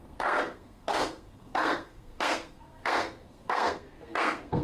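Hand claps in congratulation: about eight slow, even claps at roughly one and a half a second, each with a short echo.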